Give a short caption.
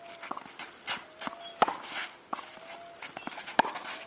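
Tennis rally on a hard court: a steady, irregular run of sharp hits of racket strings on the ball and ball bounces, mixed with quick footsteps on the court surface.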